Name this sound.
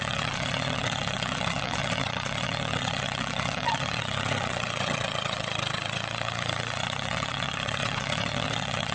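tractor engine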